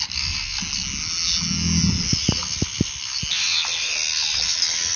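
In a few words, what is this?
electric toothbrush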